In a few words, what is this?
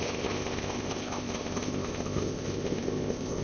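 backhoe engine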